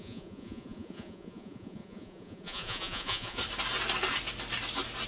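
Round-headed natural-bristle dish brush scrubbing a plastic food-container lid in rapid back-and-forth strokes, starting about halfway in.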